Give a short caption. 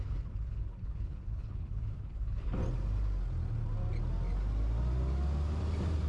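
Jeep CJ5 engine running under way with road and wind noise.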